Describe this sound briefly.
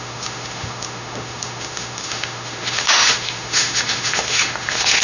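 Clear plastic packaging crinkling and crackling in irregular bursts as it is slit with a knife and peeled off a 10 oz silver bar.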